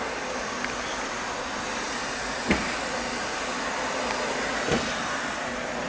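Steady hissing rush of a firefighting hose spraying foam onto a burning train carriage, with two sharp cracks from the fire about two and a half and four and a half seconds in.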